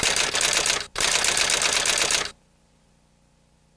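A rapid clatter of sharp clicks, about ten a second, in two runs of about a second each, like fast typing. A faint low hum follows.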